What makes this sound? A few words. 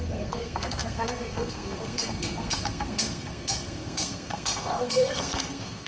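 metal parts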